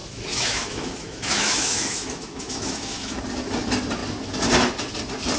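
Market hall ambience: a hand truck rolling and rattling over a tiled floor. Several bursts of hissing noise come through it, the loudest about a second in.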